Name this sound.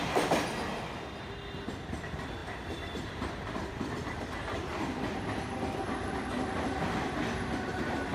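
train horn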